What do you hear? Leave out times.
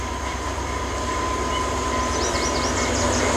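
VIA Rail passenger train, an EMD F40PH-3 diesel locomotive hauling seven stainless-steel Budd cars, approaching and passing.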